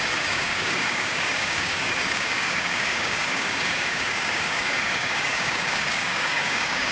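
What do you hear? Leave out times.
Märklin HO model trains rolling on metal track, a steady rattling hiss of wheels and running gear.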